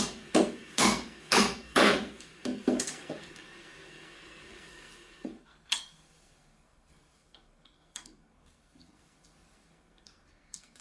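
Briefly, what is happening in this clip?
Hammer striking a pair of pliers to drive a ball bearing down onto a steel shaft.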